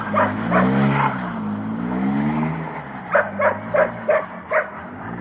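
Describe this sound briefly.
BMW E46 323i's 2.5-litre inline-six revving up and down over and over as the car slides in circles on snow. A dog barks again and again over the engine.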